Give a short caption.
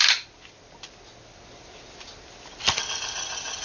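Taiyo Goriki T500 electric fishing reel worked by hand. Two short rattling bursts of clicks.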